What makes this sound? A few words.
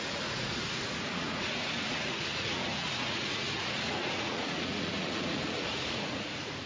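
pressure washer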